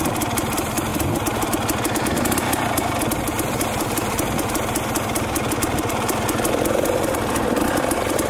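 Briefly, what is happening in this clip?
Dirt bike engine running.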